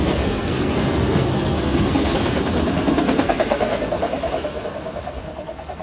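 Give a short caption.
A CSX freight train of autorack cars rolling past, with a steady rumble and clatter of wheels over the rails and some faint wheel squeal.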